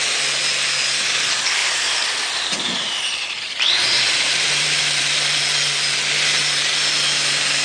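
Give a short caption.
Electric angle grinder running under load, its brush attachment scrubbing rust and grime off a sheet-metal drill press gearbox cover.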